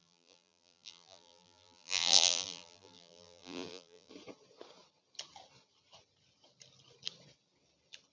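Kerupuk cracker and raw cucumber being bitten and chewed up close: one loud crunching bite about two seconds in, then chewing with short, scattered crackling crunches.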